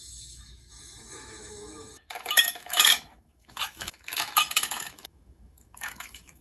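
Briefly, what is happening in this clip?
Kitchen sounds.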